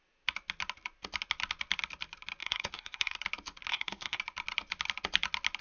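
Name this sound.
mechanical keyboard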